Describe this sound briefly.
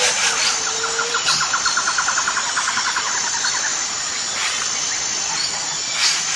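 Tropical jungle ambience of birds and insects. A steady high pulsing insect chorus runs throughout.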